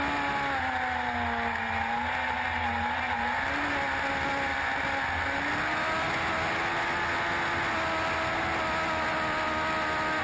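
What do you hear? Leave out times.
Suzuki Hayabusa inline-four motorcycle engine of an autograss single-seater racing flat out, heard on board, its pitch rising and falling with the throttle.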